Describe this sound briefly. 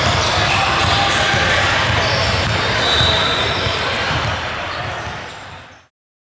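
Basketballs bouncing on a hardwood gym floor, echoing in a large hall, over indistinct chatter.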